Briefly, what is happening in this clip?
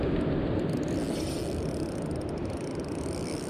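Spinning reel being wound steadily as a hooked trout is reeled in against a bent rod, a continuous whirring with a few light clicks.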